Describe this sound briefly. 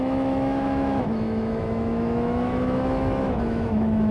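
Honda CB650R inline-four engine and exhaust under way, its pitch climbing and sliding repeatedly with several abrupt steps.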